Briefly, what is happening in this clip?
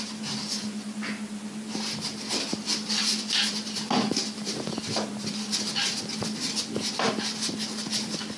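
Folded paper fan waved by hand, giving irregular puffs of air with light flapping and clicking of the paper, over a steady low hum.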